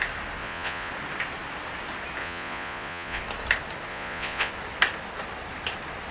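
Light rain hissing steadily, with about a dozen irregular sharp ticks of drops landing on hard surfaces, as a hail storm eases off.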